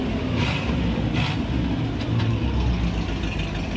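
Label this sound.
car exhaust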